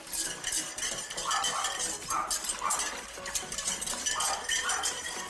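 A dog barking in the background, several short barks coming in pairs, over light clinks of a cooking utensil against a pan.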